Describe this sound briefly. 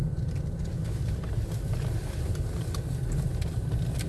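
Steady low rumble of a car's engine and tyres heard from inside the cabin as it drives.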